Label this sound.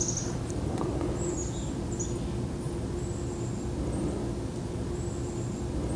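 bird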